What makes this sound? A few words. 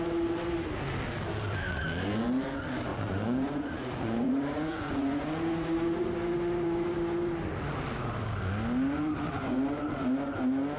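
drift car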